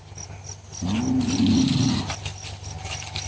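A low animal call about a second in, lasting just over a second, rising in pitch at first and then held.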